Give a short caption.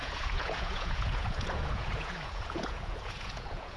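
Steady rush of flowing river water, with wind buffeting the microphone in an uneven low rumble.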